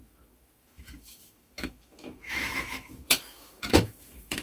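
Rotary cutter running briefly through a cotton fabric strip along an acrylic quilting ruler, a short soft rasp about two and a half seconds in, followed by a few sharp clicks and taps of the ruler and cutter being handled on the cutting mat.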